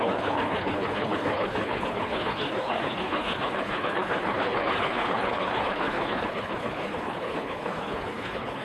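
NZR JA-class steam locomotive JA 1275 working up the line, not yet in view: a steady, dense noise of exhaust and running gear. A short pitched sound falls away near the start.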